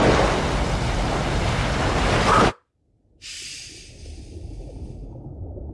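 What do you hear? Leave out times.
Film soundtrack ambience.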